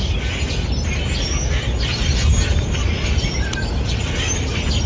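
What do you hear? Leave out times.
Many small winter songbirds chirping and calling, a busy run of short chirps over a steady outdoor hiss.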